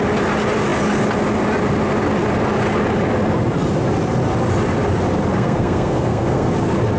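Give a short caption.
A historic electric tram heard from inside, running steadily along its rails with a continuous rumble and rattle.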